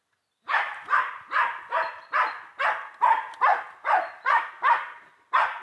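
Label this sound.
dog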